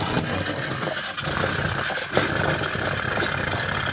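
Battery-powered Thomas & Friends toy engine whirring steadily on plastic track, with a few light clicks, as it fails to climb the loop: it lacks the gear teeth the loop track needs to grip.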